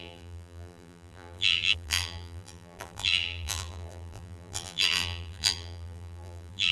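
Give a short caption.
A metal spoon clinking and scraping against a porcelain bowl of coffee while ladyfingers are dipped.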